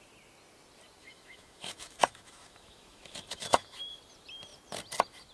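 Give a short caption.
Knife cutting an onion on a wooden cutting board: irregular sharp taps of the blade striking the board, some much louder than others.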